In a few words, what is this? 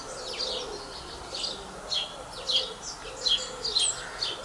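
bird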